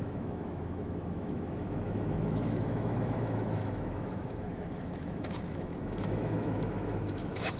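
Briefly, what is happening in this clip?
Tow truck's engine running as the truck is driven and repositioned, swelling and easing a few times.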